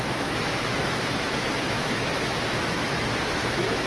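Heavy rain falling steadily, an even hiss of a downpour with no breaks.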